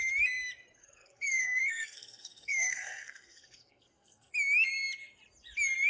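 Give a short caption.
Guira cuckoo calling.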